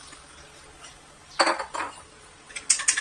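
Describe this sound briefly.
Metal spoon clinking against a glass bowl of soapy cleaning mixture: a few scattered clinks.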